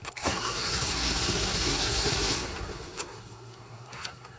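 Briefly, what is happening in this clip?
Cold start of a hard-starting Fiat 147.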